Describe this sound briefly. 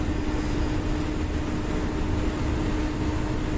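Steady engine drone and road noise from a vehicle driving at speed, with a constant low hum over a dense rumble.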